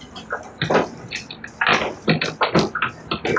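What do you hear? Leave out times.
Sulphur-crested cockatoos chewing the timber verandah rail with their beaks.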